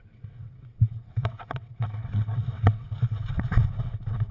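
Rumbling and knocking on an action camera's microphone as its wearer moves about, with irregular crunches of footsteps on gravel, busier from about halfway through.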